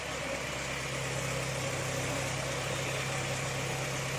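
Mahindra Arjun tractor's diesel engine running in a steady, unchanging drone while the tractor creeps its front wheels up onto a stepped ramp.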